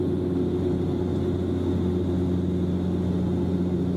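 Steady drone of a Bombardier Dash-8 Q400's turboprop engines and propellers inside the passenger cabin in flight: a low, even hum with steady overtones.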